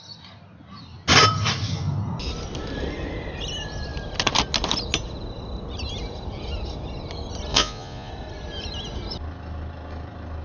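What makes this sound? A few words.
air rifle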